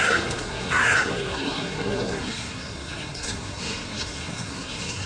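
A crow cawing, two harsh caws about a second apart, followed by faint chirps of small birds.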